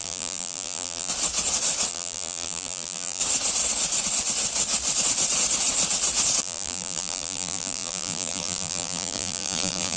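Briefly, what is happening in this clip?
Clay-pot fountain fireworks (matki anar) spraying sparks: a steady hiss with a fast sputtering flutter, the generator-like sound these 'generator anar' fountains are known for.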